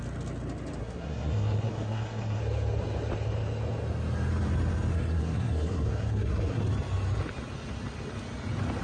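Engine and road noise of a moving vehicle heard from on board: a steady low rumble that gets louder about a second in.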